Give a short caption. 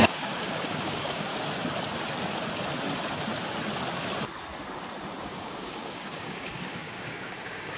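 Mountain stream running over granite slabs and rocks, a steady rush of water with splashing trickles.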